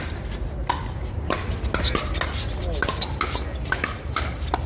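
Pickleball paddles striking a hollow plastic ball in a fast volley exchange at the net: a quick run of sharp pops, some only a fraction of a second apart.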